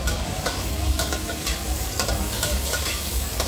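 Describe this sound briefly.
Stir-frying in a wok: a metal spatula scraping and clacking against the wok many times at an uneven pace over the hiss of food sizzling in hot oil, with a steady low rumble underneath.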